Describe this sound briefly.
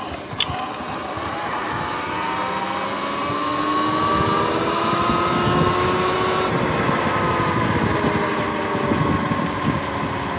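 Sur-Ron X electric dirt bike's motor whining, its pitch rising and falling several times as the bike speeds up and slows down, with wind buffeting the microphone.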